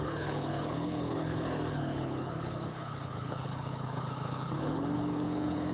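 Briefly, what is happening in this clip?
KTM Duke motorcycle engine pulling up a rough, rocky dirt track, its revs rising and falling several times as the throttle is worked over the ruts and stones.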